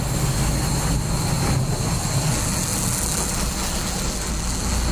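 Engine of a 1975 fishing boat running steadily, heard from inside its cabin: a constant low drone with a steady hiss over it.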